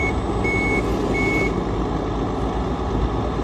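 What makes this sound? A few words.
RC truck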